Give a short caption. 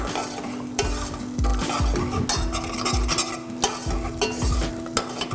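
Metal spoon stirring a thick condensed-milk and coconut mixture in a stainless steel saucepan, scraping and clinking against the pan in uneven strokes, with a sizzle from the simmering pan underneath.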